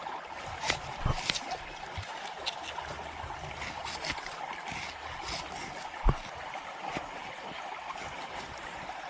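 Knife cutting onion and tomato against a stone: irregular sharp taps, the loudest about six seconds in, over the steady rush of river water flowing over rocks.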